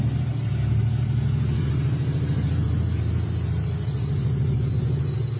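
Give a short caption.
Motor vehicle engine running steadily.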